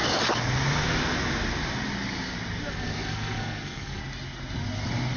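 Toyota Hilux pickup's engine revving under load as its wheels spin in mud, with a sharp knock a little under half a second in.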